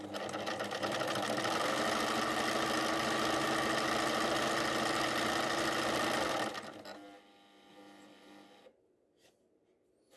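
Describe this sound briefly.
Pfaff 209 sewing machine sewing a zigzag stitch through layered heavy cotton fabric.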